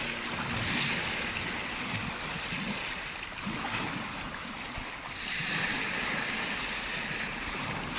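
Waves washing on a pebble beach: a steady hiss that swells louder about five and a half seconds in, then eases near the end.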